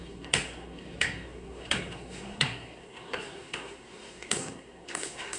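Sharp clicks from a gas stovetop's knobs and spark igniter as the burners are turned on: single clicks about every two-thirds of a second, then a quick run of ticking near the end as the burners light.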